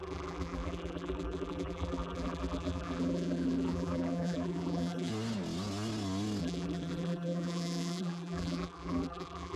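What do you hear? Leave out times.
Suzuki RM250 single-cylinder two-stroke dirt bike engine under hard load on a difficult climb, first at a steady pitch.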